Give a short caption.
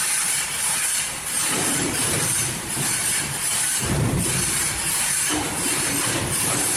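Sawmill machinery running with a steady hiss and rumble, broken by frequent clanks and knocks.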